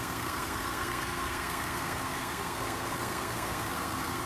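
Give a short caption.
Mark VII ChoiceWash XT automatic car wash running on a car: a steady mechanical hum from its spinning cloth brushes and motors.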